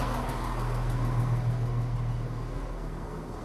Soundscapes > Urban
A recording at a Train station.
outdoor, train, urban, recording, interior, PA, tannoy, field